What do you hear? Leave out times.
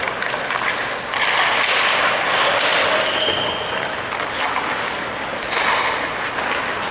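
Ice hockey practice on the rink: skate blades scraping and carving the ice in repeated swells.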